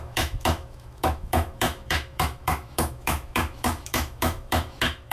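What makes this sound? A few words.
meat mallet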